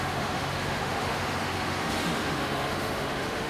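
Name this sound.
train engine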